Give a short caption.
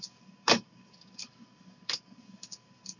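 Hockey trading cards being flipped through by hand.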